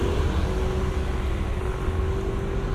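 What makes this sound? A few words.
road traffic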